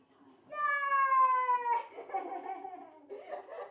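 A single long, high-pitched vocal call about a second in, falling slightly in pitch. It is followed by excited, broken chatter and laughter as the dog reaches its handler.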